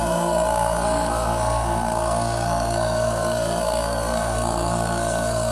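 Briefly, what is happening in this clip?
Harbor Freight 10-gallon air compressor running steadily, its electric motor and pump filling the tank while drawing about 13.5 amps.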